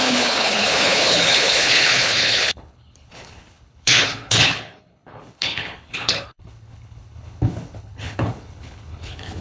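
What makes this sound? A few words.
angle grinder, drill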